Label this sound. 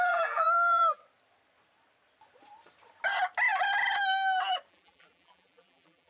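rooster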